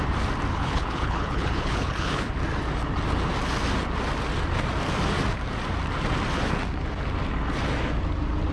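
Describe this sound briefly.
Tractor engine running steadily at idle while granular kieserite fertilizer pours from a big bag into a spreader hopper, with crackling and rustling from the bag's plastic liner.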